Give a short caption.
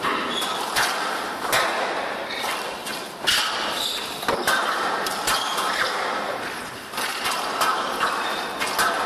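Squash rally on a glass court.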